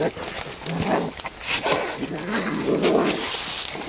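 Two cats fighting: low, wavering growls and yowls broken by sharp hisses, the loudest stretch of hissing and yowling near the end.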